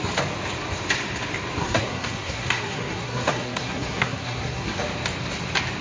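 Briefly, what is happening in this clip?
YX-CP100 automatic linear cartoning machine running.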